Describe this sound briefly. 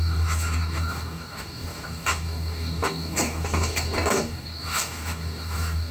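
Handling sounds of a break-top .22 revolver being reloaded with .22 long rifle cartridges.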